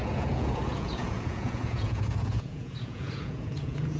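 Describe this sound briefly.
Small engine of a motor-tricycle cart running steadily.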